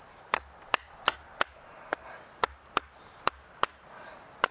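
Batoning kindling: a wooden baton striking the spine of a fixed-blade knife driven into a piece of wood on a log block. About ten sharp knocks, two or three a second, unevenly spaced.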